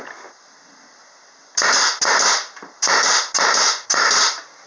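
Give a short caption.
Pneumatic brad nailer firing brad nails into plywood.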